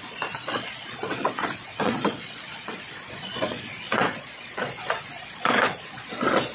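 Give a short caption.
Irregular light knocks and clatters, several of them sharp, over a steady high-pitched insect drone.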